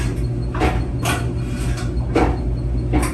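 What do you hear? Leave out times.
Laundry machine running.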